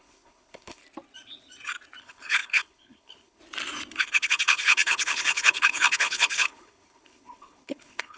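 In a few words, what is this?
clay scraping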